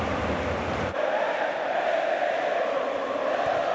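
Stadium crowd noise: a large football crowd chanting and cheering in a steady roar. The low rumble underneath drops away about a second in.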